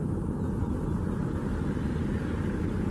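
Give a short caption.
Steady low rumble of large river passenger launches' engines under way, with no distinct events.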